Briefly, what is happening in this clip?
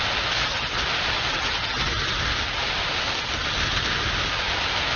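A steady, even rushing hiss with a faint steady tone running through it, at a constant level throughout.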